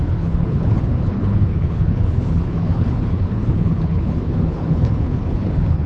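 Steady, loud rumbling ambience of a large exhibition hall, a constant wash of low noise without distinct events, with a few faint clicks near the end.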